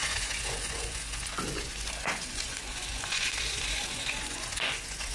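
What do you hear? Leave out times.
Food frying on a hot comal (griddle): stuffed chiles, foil-wrapped chorizo and pieces of pork sizzling with a steady hiss. A few sharp pops come through it.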